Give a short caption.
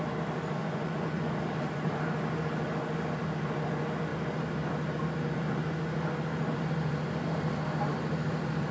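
Kashima Rinkai Railway 6000-series diesel railcar heard from inside the cabin while running: a steady engine drone with wheel and rail noise.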